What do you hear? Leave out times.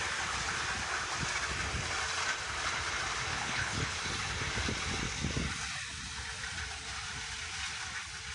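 Claas Lexion 600 combine harvester threshing maize with its Conspeed corn header, running side by side with a tractor, in a steady loud mechanical din with a hissing top and a fluttering low rumble.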